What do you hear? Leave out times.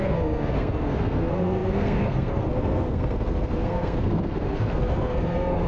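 Can-Am Maverick X3 turbo side-by-side's three-cylinder engine under hard acceleration on a dirt track.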